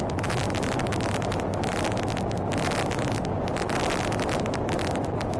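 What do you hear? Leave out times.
Honda Deauville NT650V motorcycle's V-twin engine running under way.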